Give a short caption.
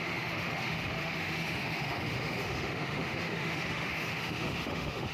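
Engine of the vehicle being ridden running steadily along a street, with wind noise on the microphone and road traffic around.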